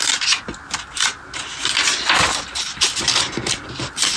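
Paper pages of a thin booklet being turned by hand: a string of short rustles and flips.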